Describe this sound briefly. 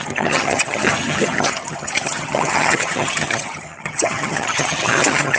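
Choppy sea water splashing and slapping irregularly against the hull of a small outrigger boat, a surging wash of noise with frequent sharp splashes.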